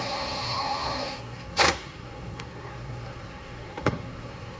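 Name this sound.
cordless driver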